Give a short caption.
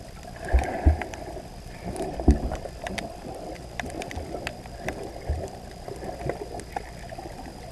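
Muffled underwater sound heard through an action camera's waterproof housing.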